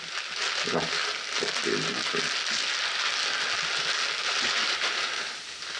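Steady sizzling hiss with light crackles from the stove where a pot of tripe is heating, broken by a few soft knocks about 0.5 and 1.5 seconds in.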